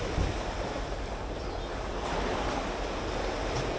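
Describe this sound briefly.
Sea waves washing in, a steady rush of surf.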